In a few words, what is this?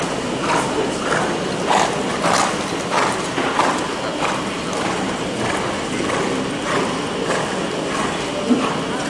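horse hooves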